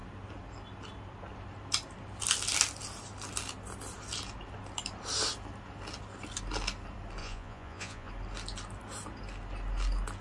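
Close-up biting and chewing of crispy deep-fried pork belly (lechon kawali), with irregular sharp crunches from the crisp skin, followed by low chewing sounds from a closed mouth.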